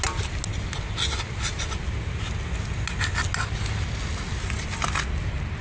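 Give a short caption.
A metal fork clicking and scraping against a frying pan: a handful of sharp, light clicks over a low, steady rumble.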